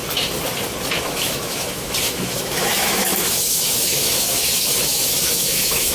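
Pot of beef rib nilaga broth simmering under a layer of cabbage and pechay leaves, with small scattered bubbling pops and a hiss that swells about halfway through and fades near the end.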